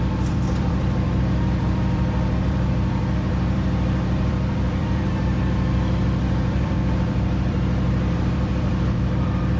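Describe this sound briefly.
Steady running noise of a moving diesel-hauled passenger train, heard on board: an even engine drone with rumble.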